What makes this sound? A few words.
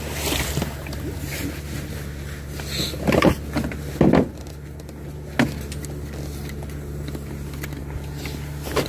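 outboard motor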